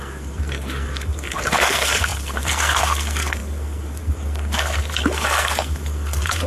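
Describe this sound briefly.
Shallow water splashing and trickling in irregular bouts as a mesh net bag and hands are worked about in it and lifted out, over a steady low hum.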